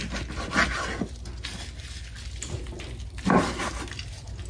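Knife cutting smoked turkey meat off the bone: faint scraping and light taps, with one sharp knock about three and a half seconds in.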